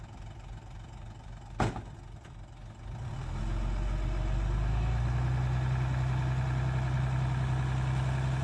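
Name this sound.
dump truck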